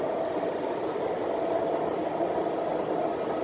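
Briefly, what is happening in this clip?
Cabin running noise of an MTR West Rail Line C-Train in motion.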